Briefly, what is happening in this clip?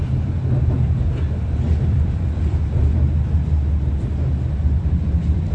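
A 71-631-02.02 tram running between stops, heard from inside the passenger cabin: a steady low rumble from the motors and wheels on the rails, with a few faint clicks.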